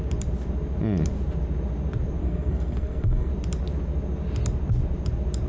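Scattered light clicks at a computer while the page is scrolled, with a couple of soft thumps and a brief low voice sound about half a second in.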